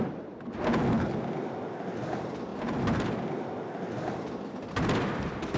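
A deep, thunder-like rumble with several swelling thuds, about four of them, fading out shortly before the end.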